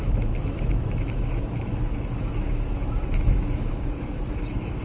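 Steady low rumble of a car driving, engine and tyres on a wet road, heard from inside the cabin.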